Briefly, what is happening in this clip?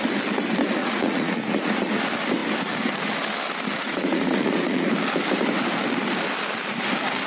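Aerial fireworks display: a continuous dense barrage of bangs and crackling from many shells bursting at once, with no pause.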